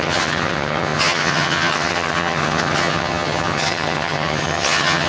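Ice hockey play: sharp clacks of sticks and puck, about six in the space of a few seconds, over the steady noise of the rink.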